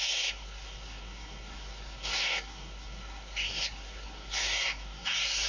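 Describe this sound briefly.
Barn owl chicks giving their hissing food-begging calls.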